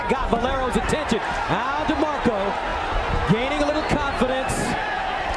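Boxing arena crowd shouting and yelling in many overlapping voices, with sharp thuds of gloves landing as the fighters exchange hooks and body shots.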